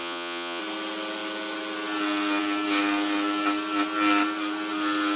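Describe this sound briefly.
Pégas 21-inch scroll saw running steadily, its fine fretsaw blade cutting through a thin wooden tree slice.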